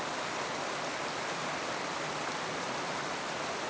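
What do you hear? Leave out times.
Mountain river running over rocks: a steady rush of flowing water.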